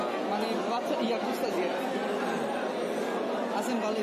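Several people talking at once: steady, overlapping market chatter, with no single voice standing out.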